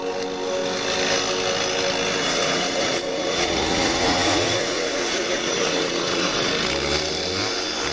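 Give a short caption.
Stihl chainsaw idling.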